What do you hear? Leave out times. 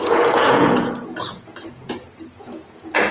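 Metal spoon clinking and scraping against a pan while stirring instant noodles in sauce.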